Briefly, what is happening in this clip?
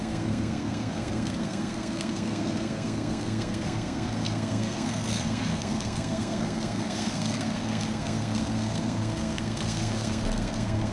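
Red onion pieces sizzling on a hot flat-top plancha, a steady hiss over the constant low hum of kitchen extraction. A few light clicks of metal tongs.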